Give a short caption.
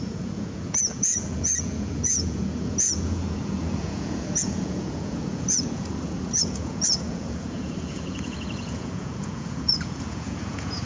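A young long-tailed macaque giving short, high-pitched distress squeals after being bitten by an adult female.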